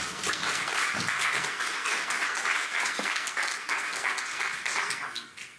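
Audience applauding: many hands clapping together at a steady strength, dying away about five seconds in.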